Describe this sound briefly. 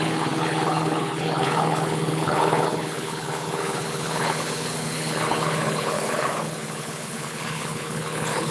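Propellers of a Parrot ANAFI quadcopter, stripped to under 250 grams and running Betaflight, humming in flight.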